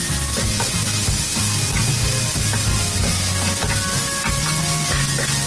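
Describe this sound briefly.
Corned beef, fried potato cubes and onions sizzling in a frying pan while a wooden spatula stirs and scrapes through them, with frequent clicks of the spatula against the pan.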